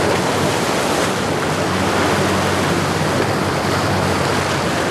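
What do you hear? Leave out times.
Azimut 70 motor yacht's engines running as it passes at speed, with the rush of its wake and the wind.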